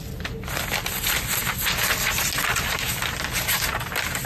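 Paper being handled: a run of soft rustles and small crackles over a low steady hum.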